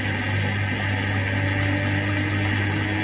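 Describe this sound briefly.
LG TurboWash front-loading washing machine in its high-speed final spin: a steady mechanical hum with a strong low tone from the motor and spinning drum.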